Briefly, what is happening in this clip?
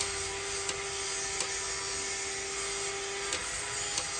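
Irregular sharp taps of a hand hammer on a steel punch, engraving outlines into a steel plate.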